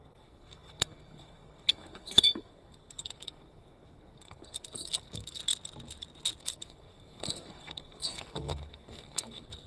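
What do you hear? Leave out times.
Steel choker chain clinking and rattling in irregular sharp clinks as it is handled and wrapped around a log and hooked into a red choker hook, setting the log up to be winched.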